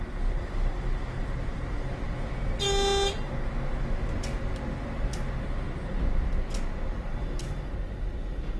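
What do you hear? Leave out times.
Y-train diesel railcar running steadily, heard from the driver's cab as a low drone with scattered clicks.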